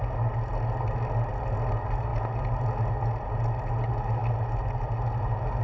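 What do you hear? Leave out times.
Steady low rumble of a bicycle riding along a paved path, heard through a handlebar-mounted GoPro Hero 4: wind on the camera and vibration from the tyres and the path shaking the mount.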